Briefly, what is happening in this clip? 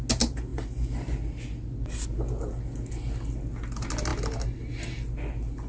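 Typing on a laptop keyboard.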